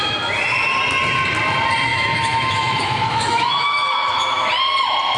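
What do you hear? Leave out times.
Indoor basketball game: high-pitched voices shouting long, drawn-out calls, several in a row, over a basketball bouncing on the court floor.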